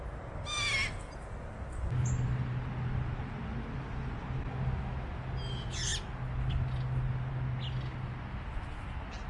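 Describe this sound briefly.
Blue jay calls, three short calls.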